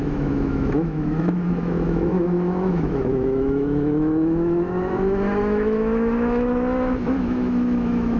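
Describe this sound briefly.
Inline-four superbike engine running under a light throttle on the move.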